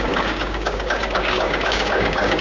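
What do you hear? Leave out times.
Tractor engine running with a rapid, even knocking beat.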